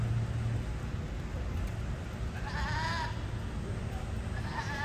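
Boer goats bleating: a long, wavering bleat about two and a half seconds in and a shorter one about two seconds later.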